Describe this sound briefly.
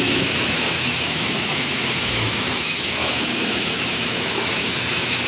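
Steady hiss of water from a self-serve car wash's high-pressure spray wand, rinsing a pickup truck's wheel and side panels.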